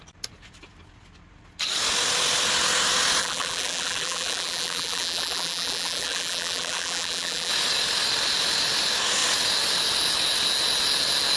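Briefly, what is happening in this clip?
A few sharp metal clicks.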